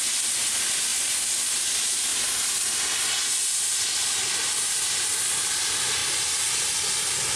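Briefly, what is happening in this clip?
Heisler geared steam locomotive No. 6 working past at close range.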